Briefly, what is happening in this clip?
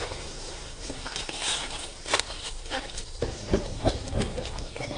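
Outdoor rural ambience: insects keep up a steady, high-pitched drone.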